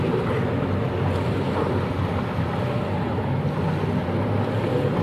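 Engines of several racing jet skis running at speed across the water, a steady continuous drone, with wind buffeting the microphone.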